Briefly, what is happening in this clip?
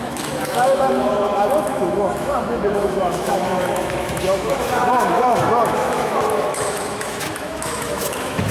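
Table tennis balls clicking against bats and the table in rallies, heard over people talking.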